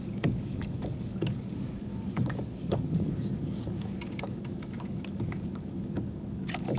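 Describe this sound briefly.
Small waves lapping against a plastic kayak hull, with a few sharp knocks of gear on the boat.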